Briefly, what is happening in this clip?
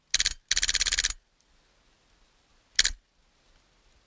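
Airsoft rifle firing close by in rapid bursts: two short bursts.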